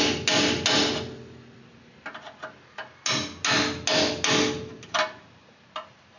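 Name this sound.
hammer and chisel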